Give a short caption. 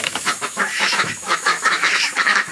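A flock of ducks quacking loudly and over and over, clamouring to be fed.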